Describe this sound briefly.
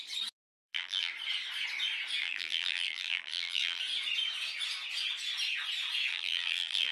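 Many birds calling at once, a dense, continuous chatter of chirps and squawks.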